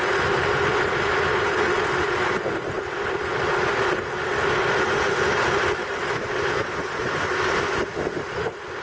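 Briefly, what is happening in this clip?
Engines of armoured military patrol vehicles running, a steady mechanical drone with wind on the microphone.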